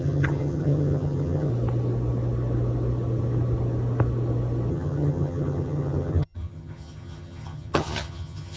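A steady low mechanical hum with a noisy hiss over it, which cuts off suddenly about six seconds in. After that a quiet room, with one short knock or scrape.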